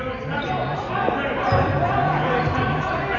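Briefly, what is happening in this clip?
Basketball dribbled and bouncing on a hardwood gym floor during a game, with players and spectators calling out in the echoing hall.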